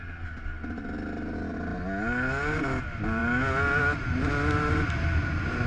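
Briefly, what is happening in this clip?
Yamaha YZ125 two-stroke single-cylinder engine under way, revs climbing and dropping again and again as the rider accelerates and shifts.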